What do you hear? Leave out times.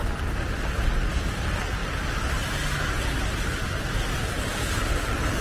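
Steady hiss of rain mixed with traffic noise, car tyres swishing on a wet road.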